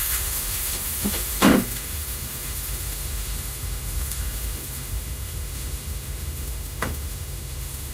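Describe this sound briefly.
Minced meat for Isfahani beryan sizzling in fat on a wide flat steel pan.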